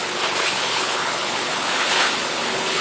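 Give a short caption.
Hose nozzle spraying liquid, a steady hiss.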